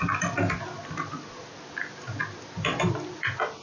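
Computer keyboard being typed on: faint, irregular bursts of key clicks with short pauses between them.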